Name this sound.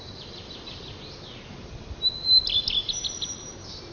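bird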